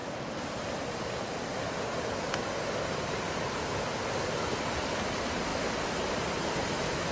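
A mountain creek's small waterfall rushing over rocks into white-water pools: a steady rush of water that grows a little louder. One sharp click about two seconds in.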